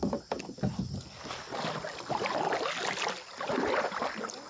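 Small irregular splashes, drips and knocks of water against a fishing kayak.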